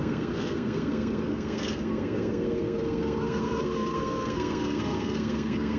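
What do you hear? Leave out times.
An airliner's jet engines running, heard inside the cabin as the plane rolls along the runway: a loud, steady rush with a steady hum.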